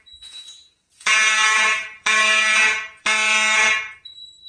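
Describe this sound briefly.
Electromechanical fire alarm horns sounding the code-3 temporal evacuation pattern.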